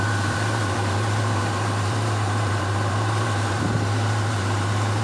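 Motorboat engine running at a steady low drone under way, with a constant rush of wind and water over it.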